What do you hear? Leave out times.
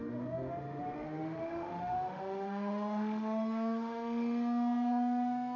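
An old jointer-thicknesser's electric motor and cutterhead spinning up after being switched on.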